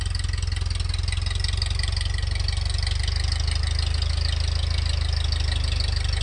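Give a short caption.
Ford 8N tractor's four-cylinder flathead engine running steadily with a deep drone, moving a pallet load on rear three-point forks.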